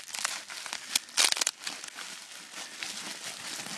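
Plastic bubble wrap crinkling and rustling as it is pulled open by hand, with a brief louder burst of crackles about one and a half seconds in.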